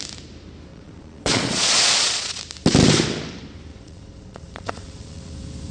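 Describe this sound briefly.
AAH Fireworks 'Magic' 500-gram aerial repeater cake firing shot after shot, about a dozen in all.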